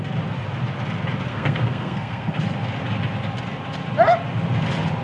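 A steady engine rumble starts suddenly just after the beginning and runs on, with a brief high-pitched yelp about four seconds in.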